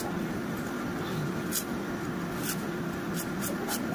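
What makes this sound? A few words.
vegetable cutting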